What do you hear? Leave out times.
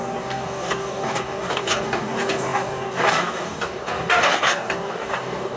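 JCB 3DX backhoe loader's diesel engine running steadily while it digs with the rear bucket.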